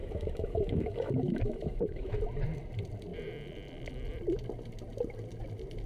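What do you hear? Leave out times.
Muffled underwater sound picked up by a submerged camera.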